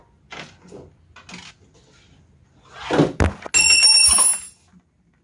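Metal antenna mounting hardware being handled: a few faint clicks, then a knock about three and a half seconds in followed by a metallic ring that holds for about a second.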